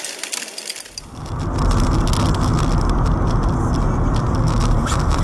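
Steady low engine and tyre rumble inside a moving car, picked up by a dashcam, starting about a second in after a short quieter stretch.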